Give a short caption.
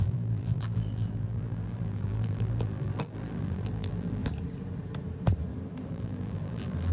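Hammer blows on steel pliers wedged behind a ball bearing on a small engine crankshaft, driving the bearing off: sharp metallic knocks at irregular intervals, over a steady low hum.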